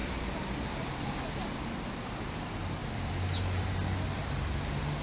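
City street traffic: a steady wash of road noise with a low engine hum that swells in the middle, as a vehicle passes.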